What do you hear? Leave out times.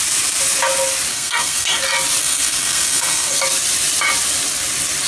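Sliced mushrooms sizzling in butter in a cast iron skillet: a steady frying hiss.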